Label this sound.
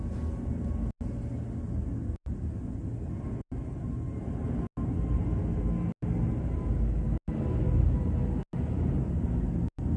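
rumble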